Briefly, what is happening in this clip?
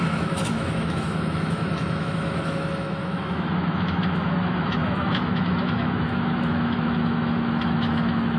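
Intercity bus heard from inside the cabin while driving at road speed: a steady low engine drone under constant road and tyre noise.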